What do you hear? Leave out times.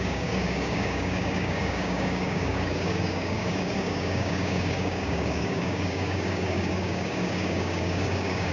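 Rice combine harvester running steadily as it cuts standing rice: engine and harvesting machinery together in a constant mechanical din, heard from the operator's seat.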